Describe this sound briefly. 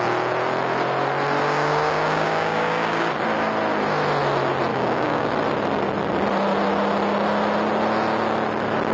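Porsche 964 Turbo's air-cooled turbocharged flat-six heard from inside the race car's cabin at racing speed.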